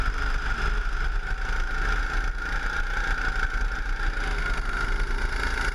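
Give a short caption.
Go-kart engine running at speed on the track, its pitch rising and falling as the driver accelerates and lifts through the corners, heard from on board the kart.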